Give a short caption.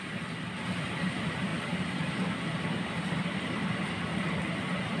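Steady rumble of a commercial gas wok burner at high flame, with the sizzle of food deep-frying in oil in the wok.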